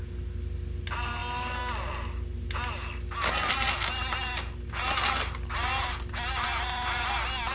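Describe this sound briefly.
Huina 1569 RC bulldozer's small electric drive motors and plastic gearboxes whining in short bursts that rise and fall in pitch as the model pushes a load of dirt and mulch.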